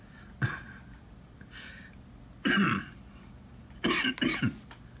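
A man coughing: one cough, then a quick run of two or three more about a second and a half later.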